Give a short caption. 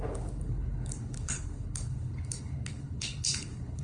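Hands handling AA batteries and fitting them into the plastic battery compartment of a Dell MS700 travel mouse: scattered small clicks and taps.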